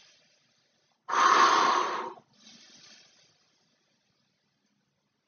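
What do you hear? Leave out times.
A man inflating a large latex weather balloon by mouth.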